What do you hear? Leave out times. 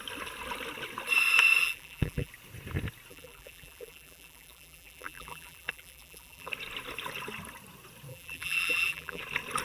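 Scuba diver breathing through a regulator underwater: a hissing inhale through the demand valve.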